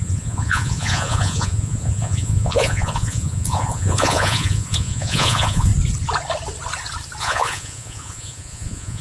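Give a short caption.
Shallow muddy water sloshing and splashing in short, irregular bursts as hands and legs churn through it.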